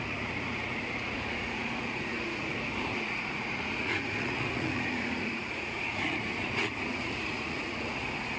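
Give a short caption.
Nissan Navara pickup's engine pulling under load at low speed, towing an Isuzu Forward truck out of mud on a tow strap; the engine note comes and goes with the throttle. Scattered knocks and rattles from the vehicles jolting over the rough track.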